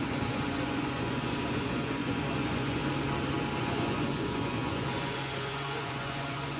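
Steady machine hum and whir, one low tone with many overtones, over a constant hiss.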